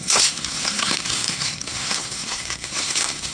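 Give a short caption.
Packaging being handled and opened by hand.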